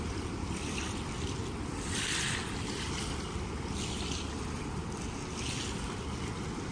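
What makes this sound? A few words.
waves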